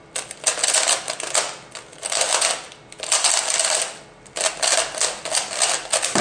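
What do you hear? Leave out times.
F-II 3x3 speedcube being turned fast during a timed speedsolve.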